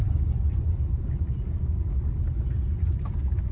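Steady low rumble inside a turbocharged car's cabin as it drives along a rough, unpaved lane: tyre and engine drone with a few faint clicks of rattling.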